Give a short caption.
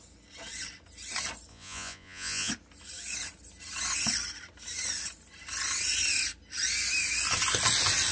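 Small battery-powered RC truck driven in short throttle bursts.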